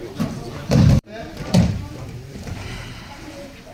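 Two thumps: a loud one about half a second in that cuts off abruptly, and a second sharp one just under a second later that dies away.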